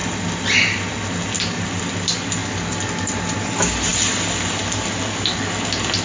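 Battered potato pakoras deep-frying in hot oil in a pan: a steady sizzle with scattered crackles and pops. About three and a half seconds in, a fresh battered slice goes into the oil and the sizzling briefly flares up.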